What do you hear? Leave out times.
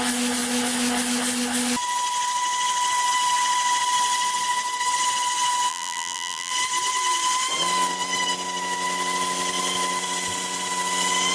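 Tornador air cleaning gun running on compressed air, blowing water into a carpet floor mat to rinse and blow out the loosened dirt: a steady high whistle over a hiss that wavers briefly a few times.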